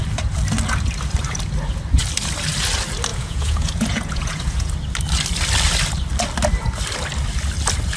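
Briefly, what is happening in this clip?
Water poured from a small cup into a plastic basin and sloshed by hands washing green stalks, coming in several short spells of trickling and splashing.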